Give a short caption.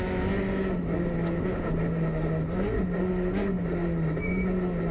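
Peugeot 208 R2 rally car's engine heard from inside the cabin, driven hard.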